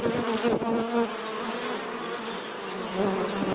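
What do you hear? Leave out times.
Honeybees buzzing as they fly in and out of the hive entrance: many overlapping hums that rise and fall in pitch as single bees pass close by. A steady high-pitched tone runs underneath.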